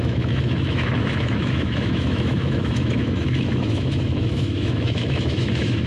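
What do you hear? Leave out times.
Motorcycle engine running steadily at low speed on a rough dirt track.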